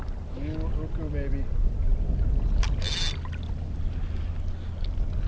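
Steady low rumble of wind and water on the microphone of a kayak at sea, with a short hiss about two and a half seconds in.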